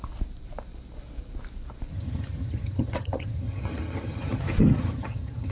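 A person biting into and chewing a soft flour-tortilla taco: faint, irregular wet mouth clicks. Near the end comes a short hum of enjoyment, "mm".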